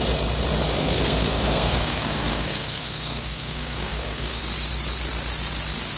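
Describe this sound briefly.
DeWalt 3800 psi gas pressure washer blasting concrete through a turbo nozzle: a steady hiss of high-pressure water spray, with the engine's low hum underneath.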